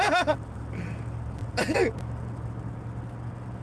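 Steady low hum of a car's engine and road noise heard inside the cabin while driving. A man laughs briefly right at the start, and there is one more short vocal sound about two seconds in.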